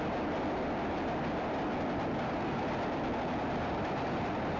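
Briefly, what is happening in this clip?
Freight train of covered hopper cars rolling across a steel trestle bridge on jointed rail.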